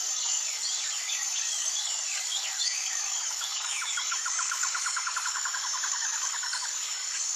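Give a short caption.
Forest ambience: a steady high-pitched insect drone runs throughout.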